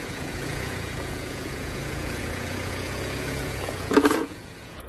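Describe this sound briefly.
Car tyres crushing one object after another.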